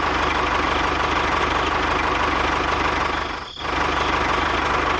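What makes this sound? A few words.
tractor engine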